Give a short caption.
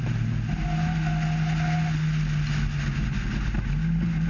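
Sports-racing car's engine at racing speed, heard from the cockpit, its pitch climbing steadily through each gear and dropping sharply a few times at gear changes, over constant wind and road noise.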